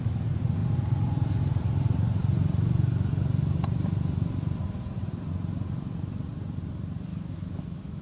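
Low, steady rumble of an engine running, easing off over the last few seconds, with a faint click about three and a half seconds in.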